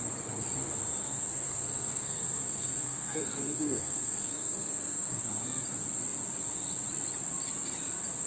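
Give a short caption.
Steady, high-pitched insect drone, a continuous chorus of crickets or cicadas that holds unbroken throughout.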